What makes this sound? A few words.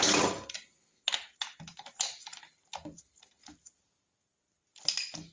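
hand tools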